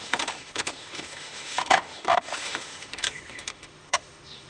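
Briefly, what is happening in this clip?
Engine oil dipstick of a Ford 5.0 L V8 being slid down into its tube and drawn back out.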